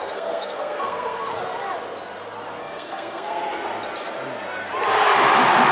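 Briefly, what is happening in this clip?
Basketball game sound in a large gym: the ball dribbling on the hardwood and sneakers squeaking over a murmur from the stands.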